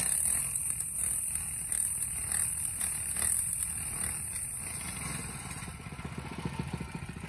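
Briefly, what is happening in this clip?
Coleman CC100X minibike's small single-cylinder engine revved hard with the rear wheel held up, spinning the flat, holed tubeless rear tire against concrete with a scrubbing hiss and clatter.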